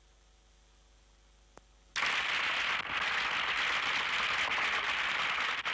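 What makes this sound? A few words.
applause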